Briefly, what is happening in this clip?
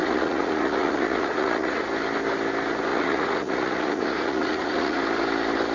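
Blister packaging line running: a steady machine hum with a few faint ticks scattered through it. It opens with a brief loud burst of noise.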